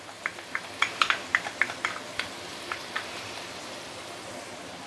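Sambal chili paste sizzling steadily in plenty of oil in a frying pan, with a string of light clicks and scrapes over the first three seconds or so as a wooden spatula works paste from a bowl into the pan.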